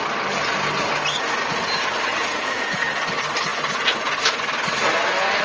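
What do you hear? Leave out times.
Small farm tractor's engine running steadily as it drives.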